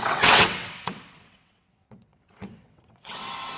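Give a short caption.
Cordless drill driving screws through a plastic mounting bracket into the wall, in three runs of a steady motor whine, each ending in a brief louder burst.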